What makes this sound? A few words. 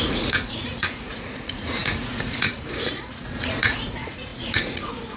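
toy train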